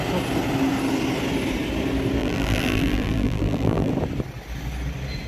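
Truck engine running with a low rumble and a steady drone that stops about four seconds in.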